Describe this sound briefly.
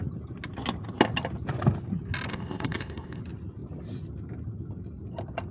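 Irregular clicks and knocks of handling on a wooden boat deck as a small caught fish is picked up from among strung shells, over a steady low background noise.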